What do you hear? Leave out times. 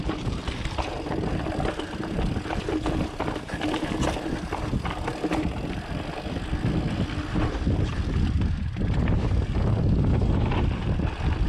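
Rocky Mountain Instinct full-suspension mountain bike descending rocky dirt singletrack: tyres rolling over dirt and stones, with frequent clicks and knocks of the bike rattling over rocks, under steady wind rumble on the microphone.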